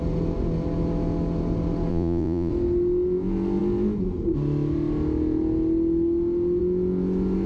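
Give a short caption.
Renault Clio 172's 2.0-litre four-cylinder engine heard from inside the race car's cabin under hard acceleration.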